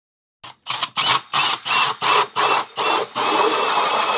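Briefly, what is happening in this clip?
Cordless drill spinning an ice auger to re-open an ice-fishing hole that froze over in the extreme cold.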